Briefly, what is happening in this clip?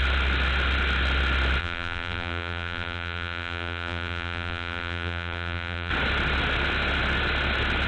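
Multiplex Funcopter's electric motor and propeller running steadily in flight, a constant whine heard close up from the onboard camera's microphone.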